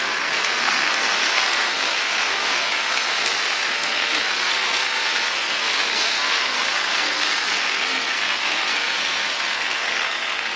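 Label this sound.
applause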